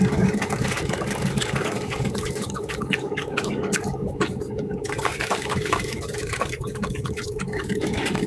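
Shallow sea waves washing and splashing around a steel barge hull on the beach, an irregular hiss with small splashes, over a steady low hum.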